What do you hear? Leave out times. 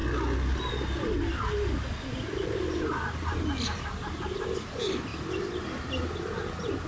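A flock of domestic pigeons cooing, many low coos overlapping without a break.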